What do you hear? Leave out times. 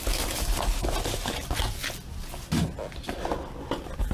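A sealed Topps Triple Threads trading-card box being torn open and handled: irregular crinkling and tearing of its wrapping, with small cardboard knocks as the mini-box inside is pulled out.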